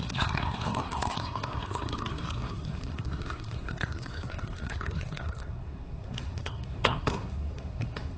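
Tea poured from a glass teapot into a glass cup: a splashing stream whose pitch rises slowly as the cup fills, stopping about five and a half seconds in. A couple of sharp clicks follow near the end.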